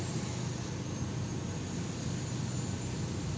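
Diesel engine of a 2003 Pierce Dash rescue-engine fire truck running steadily on the road, heard inside the cab with road and cab noise. The hum holds an even, low pitch.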